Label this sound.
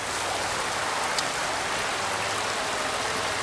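stream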